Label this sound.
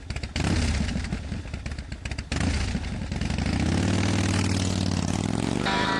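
motorcycle engine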